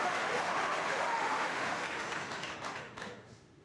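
Audience applauding, dying away about three seconds in with a few last scattered claps.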